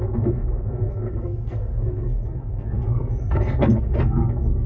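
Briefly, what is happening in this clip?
Ride-on miniature railway train running along its track, heard from the coach just behind the locomotive: a steady low rumble with scattered clicks and knocks from the wheels and couplings.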